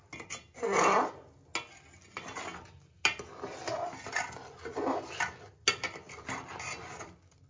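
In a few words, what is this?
ladle stirring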